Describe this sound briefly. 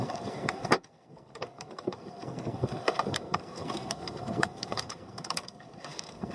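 Fishing reel being cranked while a hooked fish is reeled in: a steady mechanical whir with irregular ticks.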